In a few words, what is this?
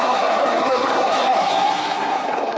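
siren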